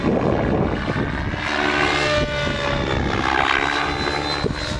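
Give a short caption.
Electric 700-size RC helicopter (Assault 700 DFC kit, Align motor on a 12S lipo) in flight: the whine of its motor and main rotor runs on continuously. Its several tones keep sliding up and down in pitch as the helicopter swings about the sky.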